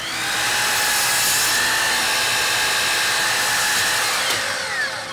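Festool sliding miter saw motor spinning up with a rising whine, running steadily as the blade crosscuts a thin walnut strip, then winding down with a falling whine near the end.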